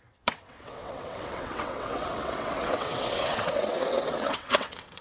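Skateboard wheels rolling on concrete, a rushing sound that grows steadily louder over several seconds. It is set off by two sharp knocks at the start and followed by two more near the end.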